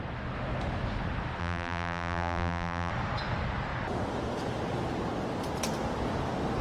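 Steady rushing workshop background noise, with a few light clicks and one sharper click about five and a half seconds in.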